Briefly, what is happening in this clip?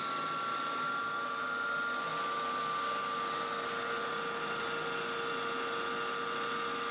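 CNC lathe at work with flood coolant. First a drill bores the centre of the spinning knob blank under a steady spindle whine.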